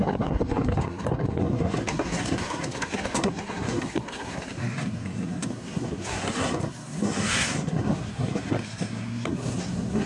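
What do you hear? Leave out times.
Toyota pickup truck driving over rough grass, its engine running steadily.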